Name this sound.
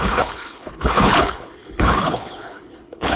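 immersion blender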